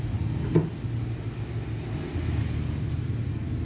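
Corded electric hair clippers buzzing steadily as they cut a boy's short hair, with a brief tap a little under a second in.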